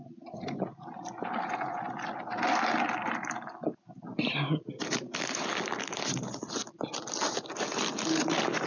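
Paper burger wrapper being unwrapped and crinkled by hand. It rustles irregularly at first and becomes a dense crackle about halfway through.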